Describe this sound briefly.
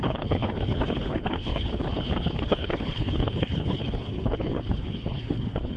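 Wind buffeting the microphone aboard a sailboat under way, over a steady rush of wind and water.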